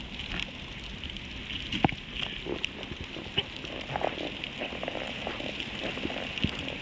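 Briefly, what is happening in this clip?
Underwater ambience picked up through the camera housing: a steady crackling hiss full of scattered sharp clicks.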